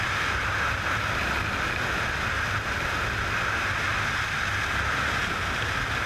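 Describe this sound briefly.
Loud, steady rush of freefall wind buffeting the camera microphone during a tandem skydive.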